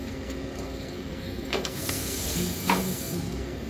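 CNC plasma cutter torch giving a loud hiss of about a second, starting just after a click, over a steady electrical hum from the machine.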